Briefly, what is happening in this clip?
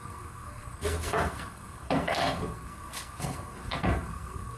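Kitchen knife knocking on a cutting board as an onion is cut up: about a dozen sharp knocks at an uneven, unhurried pace, the first two the loudest.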